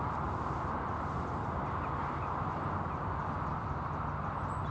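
Steady outdoor background noise: a constant hiss over a low rumble, with no distinct event.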